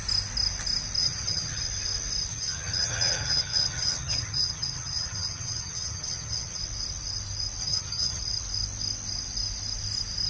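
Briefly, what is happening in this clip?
Insects chirping in a high, steady, evenly pulsed trill, over a low rumble.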